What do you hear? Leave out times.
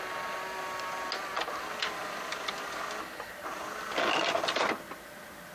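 The White Westinghouse WVCP-8000 VHS player's deck mechanism running with the cover off: a small motor whines steadily, wavering slightly in pitch, as the plastic gears and cam turn and move the pinch-roller arm.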